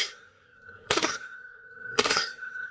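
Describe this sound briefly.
CMMG MK9 9mm AR on full auto, fired through an AAC Tyrant 45 suppressor with 147-grain subsonic ammunition.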